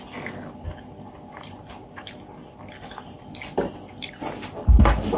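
Close-up chewing of a thick-crust bacon and cheese pizza slice, with soft mouth clicks and smacks. A louder bite comes about four and a half seconds in, with a thump.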